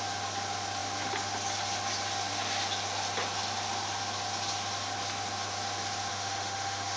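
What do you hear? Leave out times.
Steady machine hum with a constant whine running underneath, and a few faint knocks.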